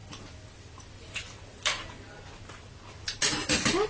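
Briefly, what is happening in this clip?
Metal serving spoon and tongs clinking against a pot and plates while food is served: a few scattered clicks.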